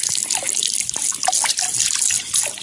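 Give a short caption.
Water running from a garden hose into a plastic tub, trickling and splashing as a plucked chicken is rinsed in it by hand.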